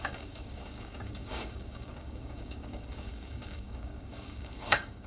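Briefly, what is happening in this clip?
A black cooking spoon stirring instant noodles in a metal pot: soft scattered clicks and scrapes.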